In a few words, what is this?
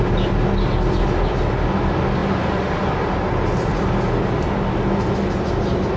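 engine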